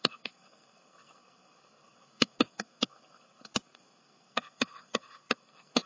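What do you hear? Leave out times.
Stylus tip tapping and scratching on a tablet while handwriting: faint, irregular sharp clicks in quick clusters.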